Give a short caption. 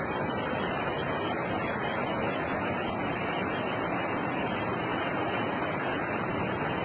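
Muddy flash-flood water rushing down a street in a steady, continuous torrent.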